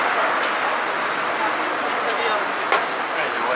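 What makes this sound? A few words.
chess pieces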